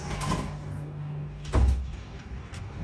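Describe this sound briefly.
Shoes being pulled from a shoe rack and a door being handled: a few knocks and creaks over a steady low hum.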